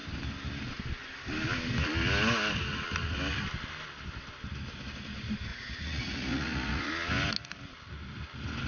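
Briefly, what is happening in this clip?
A 2014 KTM 250 XC-W two-stroke dirt bike engine being ridden on a trail, its revs rising and falling with the throttle. It drops off briefly a few times before picking up again.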